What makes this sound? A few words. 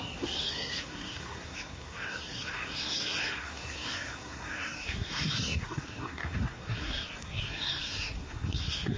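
cygnet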